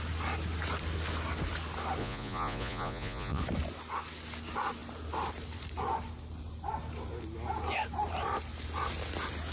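Hunting dogs barking repeatedly in short bursts, with grass and brush crackling as people push through it, and one low thump about three and a half seconds in.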